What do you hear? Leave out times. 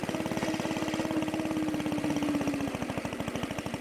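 The small air-cooled gas engine of a homemade wooden walk-behind tractor running under load as the tractor is driven. Its speed rises and falls several times. It is kept wound up because the rig has little power and would otherwise die out.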